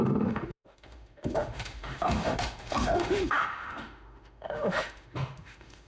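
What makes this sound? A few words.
dog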